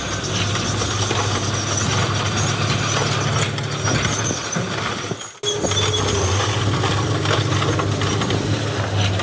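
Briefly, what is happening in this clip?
Diesel engine of heavy earthmoving machinery running and working, its pitch shifting.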